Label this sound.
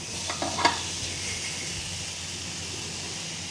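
sizzling chicken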